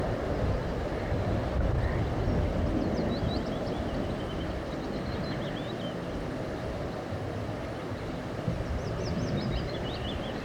Kirkby Stephen, UK - Jet
Overhead jet crossing Smardale Fell on a sunny afternoon. Part of a set of sounds recorded and mixed by Dan Fox into a sound mosaic of the Westmorland Dales.
England, United Kingdom